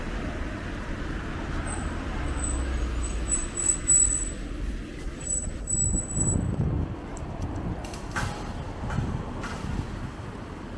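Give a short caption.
A city bus driving past along with street traffic, its motor's whine rising in pitch as it approaches and falling away as it passes, with a car following close behind.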